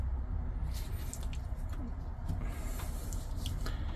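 Soft handling noise from gloved hands turning a folding knife over, with a few faint clicks, over a low steady hum.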